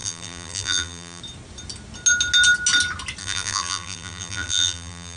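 Paintbrush being rinsed in a water cup, clinking repeatedly against the cup with short ringing chinks. The clinks come in a quick cluster a couple of seconds in and again near the end.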